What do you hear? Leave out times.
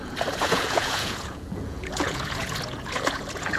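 Water splashing and irregular knocks against a kayak while a hooked redfish is landed.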